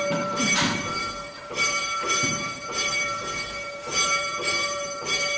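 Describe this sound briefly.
A church bell tolling steadily, its strokes running together into one continuous ringing. A few sharp knocks sound now and then.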